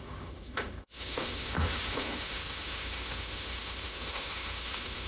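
Butter sizzling in a small electric frying pan set on its fry setting: a steady hiss with small crackles that comes up about half a second in, after a quieter start. A single knock sounds about one and a half seconds in.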